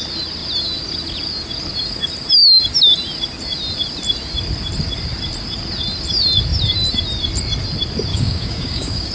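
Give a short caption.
Outdoor bush ambience.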